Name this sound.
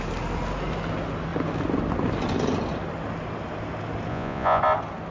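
vehicle horn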